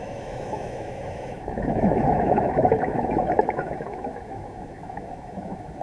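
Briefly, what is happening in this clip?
Scuba diver breathing through a regulator underwater: a short hiss on the inhale.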